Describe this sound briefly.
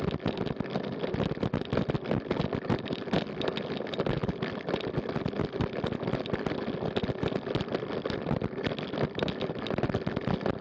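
Bicycle riding over cobblestones, heard through a bike-mounted action camera: a loud, continuous rattle and clatter of rapid jolts as the bike and camera mount shake over the stones.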